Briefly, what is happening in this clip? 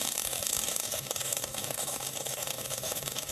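Semi-automatic gas-shielded (MAG) welding arc laying a fillet weld bead, a steady dense crackle and sizzle.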